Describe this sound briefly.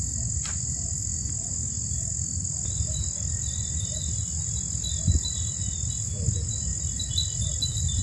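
Steady high-pitched insect chorus.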